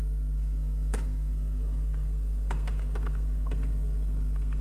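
Computer keyboard being typed on: scattered single keystrokes, one about a second in and a quick run of several around the middle, over a steady low hum.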